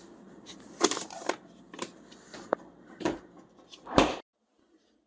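Rummaging in a home freezer: a few light knocks and clatters as a frozen pint container is taken off the shelf, then a louder thump about four seconds in as the stainless-steel freezer door is shut.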